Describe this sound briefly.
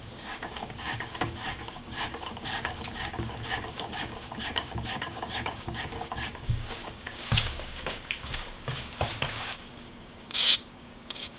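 A rusty keyless drill chuck being twisted back and forth by hand on its spindle: a dry, grainy rasp of metal rubbing on metal.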